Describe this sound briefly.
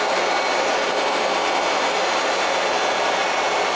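Royal 884 metal upright vacuum cleaner running steadily at full speed, a loud even rushing sound from its motor and fan.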